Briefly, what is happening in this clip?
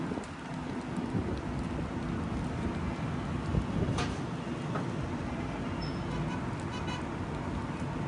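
Steady street traffic noise with a car horn, mixed with a few sharp clinks of metal kebab skewers being handled at a charcoal grill.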